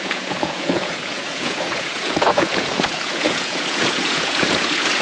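Side-by-side UTV creeping up a snowy trail toward the listener, a steady noisy running sound that grows a little louder as it nears. Two sharp cracks come about halfway through.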